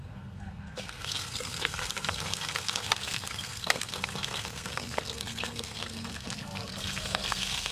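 Whole fish frying in hot oil in a pan on a portable gas stove, a dense sizzle full of crackles and pops. The sizzle rises sharply about a second in as a fish goes into the oil, and there is one sharp clack about four seconds in.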